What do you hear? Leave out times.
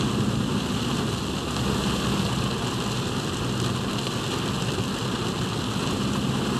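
Heavy rain pouring steadily on a moving vehicle, over a low, steady rumble of the vehicle running on the wet road.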